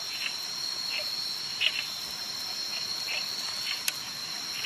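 Night chorus of insects making a steady high two-note buzz, with a frog giving a short call about every three-quarters of a second. A single sharp click about four seconds in.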